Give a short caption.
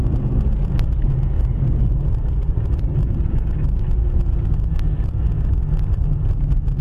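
Car driving along a road: a steady, loud rumble of engine and tyres heard inside the cabin through a dashcam's microphone, with a few faint clicks.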